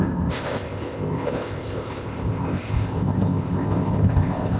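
Rotating tunnel car-wash brushes scrubbing over the car's soapy windows and body, heard from inside the cabin as a steady low rumble. A loud hissing swish of bristles and spray starts about half a second in and dies away after about three seconds.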